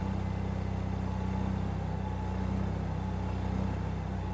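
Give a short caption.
Hud-Son Oscar 52 portable bandsaw mill sawing a large sugar maple log: its engine runs steadily under load while the band blade cuts through the hardwood.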